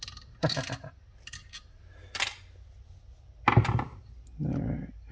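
Small metal carburetor parts clinking and tapping as they are handled and set into a metal muffin-tin parts tray: a scatter of short clicks and clinks, with a heavier knock about three and a half seconds in.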